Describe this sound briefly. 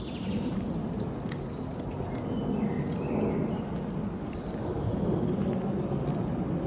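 Birds chirping now and then over a steady low rumble of outdoor background noise.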